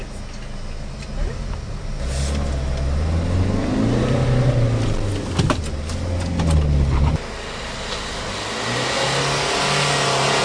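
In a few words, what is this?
car engine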